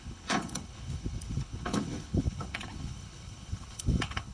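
Pocket chainsaw multi-tool clicking and knocking against a Stihl chainsaw's bar nuts and guide bar as the bar and chain are adjusted. A few scattered sharp clicks, the loudest about half a second in, over a low rumble.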